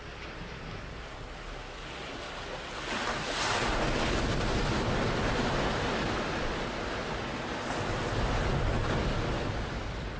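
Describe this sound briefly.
Small waves breaking on the shore and washing back.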